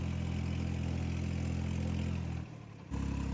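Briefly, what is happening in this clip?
New Holland 3630 tractor's diesel engine running hard and loud at steady revs while it drives an 8-foot rotavator through field soil.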